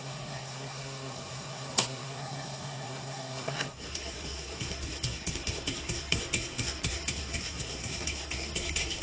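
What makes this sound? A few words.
spoon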